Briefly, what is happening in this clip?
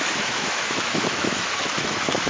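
Shallow moorland stream rushing loudly over rocks close by, a steady hiss of water that starts suddenly. A few footsteps land on the stepping stones as it is crossed.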